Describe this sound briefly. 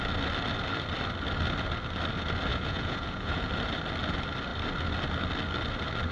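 Honda CRF250 Rally's single-cylinder engine running steadily at highway cruising speed, mixed with wind rush on the microphone. The engine and wind noise hold an even level with no changes in speed.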